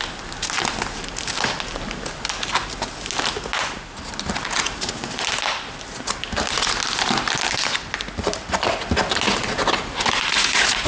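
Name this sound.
album pages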